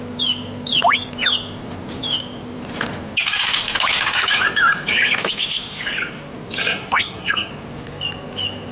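Baby chicken chick peeping: short high peeps, several gliding steeply downward. About three and a half seconds in, a budgie's dense, scratchy chatter breaks in for a couple of seconds and is the loudest part.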